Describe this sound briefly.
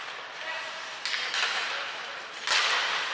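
Ice hockey play: several sharp clacks of sticks and puck.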